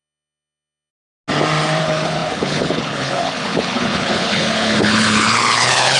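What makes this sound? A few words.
drift car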